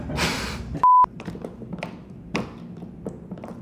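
A short, steady censor bleep about a second in, followed by a scattering of light taps and clicks.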